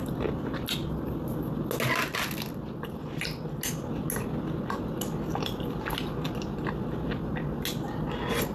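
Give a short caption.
Close-up biting and crunching of dry, chalky clay chunks: irregular sharp crunches throughout.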